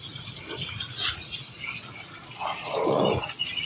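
Water dripping and splashing among squash flowers and leaves in a metal basin as they are washed by hand, louder for a moment about three seconds in.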